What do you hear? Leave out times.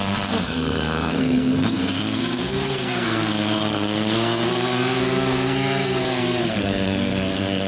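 String trimmer running and cutting grass, its pitch swinging up and down again and again as the line bites and frees.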